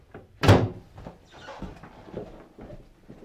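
A hotel room door shut with a single loud bang about half a second in.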